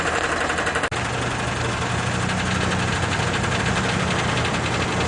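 Freight train rolling slowly past close by: steel wheels running on the rails with a fast, even rattle and a steady low hum. There is a brief break in the sound about half a second in.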